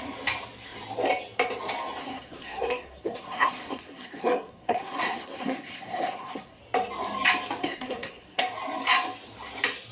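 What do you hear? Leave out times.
Steel spoon scraping and clinking against the inside of a metal pressure cooker, in quick irregular strokes, as mutton liver pieces and spice paste are stirred and fried.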